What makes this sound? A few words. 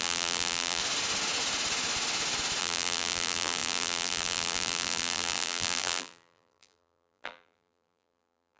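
metal cutting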